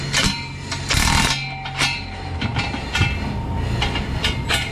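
Cordless impact wrench hammering an exhaust flange nut tight, in one short burst of about half a second a little over a second in, with sharp clicks of the socket and metal parts around it. A steady low hum runs underneath.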